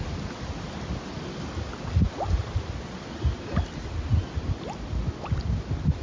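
Mud volcano vent bubbling: gas bubbles bursting through soft grey mud in faint, irregular plops and gurgles, some with a quick rising squeak, the strongest a little over two seconds in.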